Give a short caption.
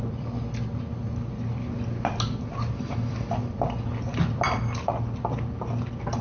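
Two people eating bibimbap: soft chewing, with scattered light clicks of a spoon and chopsticks against a stainless-steel mixing bowl and ceramic dishes.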